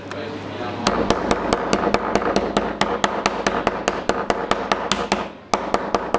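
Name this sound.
meat hammer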